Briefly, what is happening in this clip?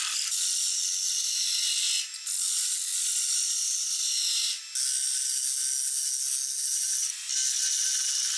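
Hand-held turning tool cutting the face of a wood blank spinning on a lathe.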